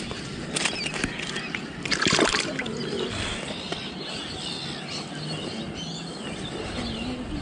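Close handling noise from fishing gear: a few sharp clicks, then a short louder scraping rustle about two seconds in, over a faint steady outdoor background.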